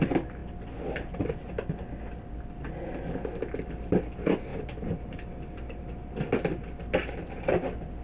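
A cardboard box being cut open with a box opener and handled: scattered light knocks and scrapes, with a few sharper taps about four seconds in and near the end.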